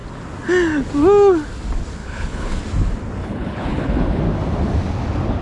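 Wind buffeting the microphone over the wash of breaking surf, a steady noise from about one and a half seconds in. A short two-note voice call comes about half a second in.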